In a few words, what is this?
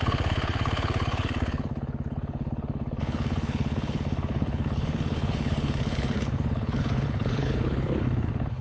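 motorcycle engine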